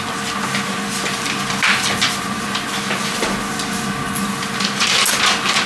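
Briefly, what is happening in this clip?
Sheets of paper being picked up, turned over and leafed through at a desk: scattered short rustles.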